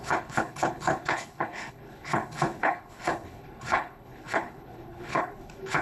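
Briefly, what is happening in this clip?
Chef's knife chopping a carrot on a plastic cutting board.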